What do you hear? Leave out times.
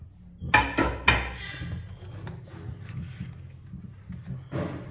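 Intermittent household clatter and knocks, such as dishes or utensils being handled.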